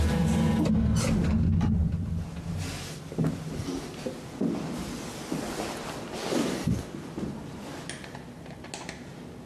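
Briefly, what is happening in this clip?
Old Otis traction elevator running.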